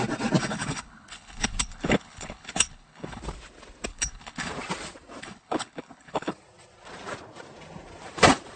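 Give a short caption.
A long run of separate sharp knocks and taps from hand work with wood and a hatchet.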